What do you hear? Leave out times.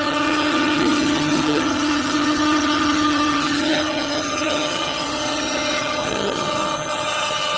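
Hydraulic power unit of a vertical textile-waste baler running with a steady whine.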